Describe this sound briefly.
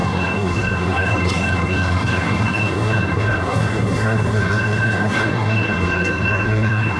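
Double-stack intermodal container train rolling steadily past, its well cars' wheels clattering and rumbling over the rails.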